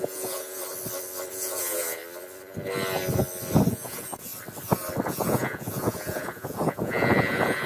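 Crown bench grinder running with a steady motor hum while a steel shaft is held and turned against its spinning wheel, giving a rough, uneven scraping. The hum dips in pitch briefly about one and a half seconds in.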